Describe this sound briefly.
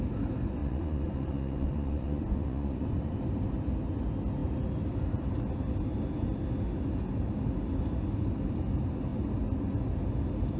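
Steady cabin noise of an airliner in flight: a constant drone of jet engines and rushing air, strongest in the low range, with a faint steady hum.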